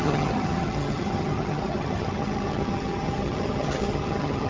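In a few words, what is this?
bus engine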